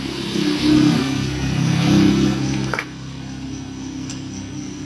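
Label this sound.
vehicle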